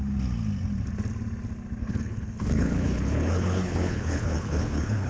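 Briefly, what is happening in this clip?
Yamaha Kodiak 450 ATV's single-cylinder four-stroke engine running under throttle, its pitch rising and falling again and again as the quad is ridden and slid across ice and snow.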